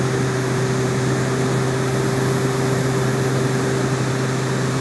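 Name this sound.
small fan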